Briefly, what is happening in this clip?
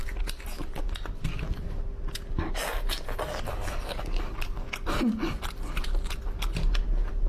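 Close-miked eating of boiled crayfish: shells cracking and peeling apart in gloved hands, with sucking and chewing at the mouth, many quick crackles and clicks.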